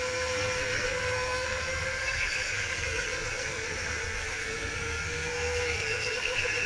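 OTL Storm electric rental go-kart's motor whining at speed, its pitch wavering a little as the driver goes on and off the throttle through the corners, over a low rumble of the tyres on the concrete track.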